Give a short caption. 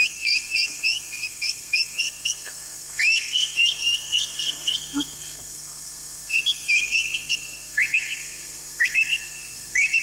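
A man imitating ducklings with his mouth.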